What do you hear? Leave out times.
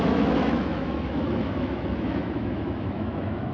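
Jet engine roar from a formation of Blue Angels F/A-18 Super Hornets passing over and moving away.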